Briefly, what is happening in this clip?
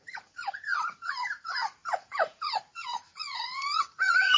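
American Staffordshire Terrier puppies whimpering and yipping in quick runs of short, falling cries.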